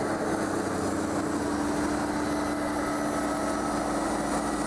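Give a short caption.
Large Case IH tractors' diesel engines running under load while pulling implements across a field, in separate clips.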